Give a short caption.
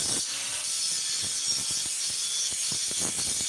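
Electric angle grinder running under load, its disc grinding the joints of a steel tubular window grill: a steady motor whine under a harsh, gritty scraping of the disc on metal.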